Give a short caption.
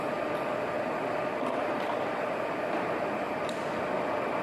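VDF Boehringer DUE 800 heavy engine lathe running steadily under power, its drive and gearing giving a constant hum with a steady tone in it. A few light clicks come at intervals.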